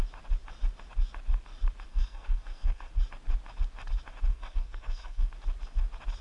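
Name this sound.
footsteps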